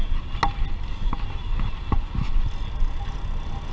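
Bicycle rattling over the pavement: a few sharp knocks, the loudest about half a second in, over a steady low rumble of riding noise.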